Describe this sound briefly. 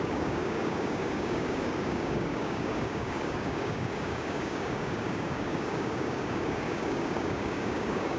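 Wet-weather river flow rushing shallow and fast over gravel and debris: a steady, loud rushing of water.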